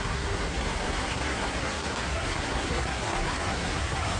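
Steady rain falling, an even hiss with scattered drops.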